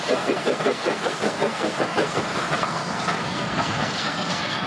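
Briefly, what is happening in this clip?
Great Eastern Railway Class Y14 0-6-0 steam locomotive working a train.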